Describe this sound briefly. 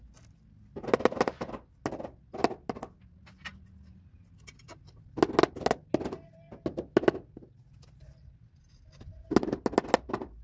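Ceramic floor tiles being bedded into thin-set mortar with a rubber mallet.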